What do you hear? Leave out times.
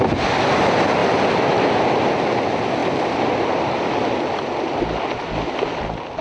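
Quarry blast in a granite face.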